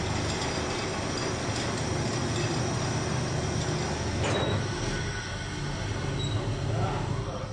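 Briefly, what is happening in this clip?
Lifting machinery running with a steady low hum while timber packs are loaded into a shipping container, with sharp metal knocks and clanks now and then; workers' voices come and go.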